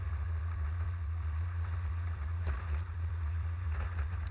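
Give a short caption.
Racing kart engine at race pace, heard from on board.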